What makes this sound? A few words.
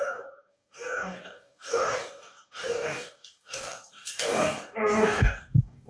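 gasping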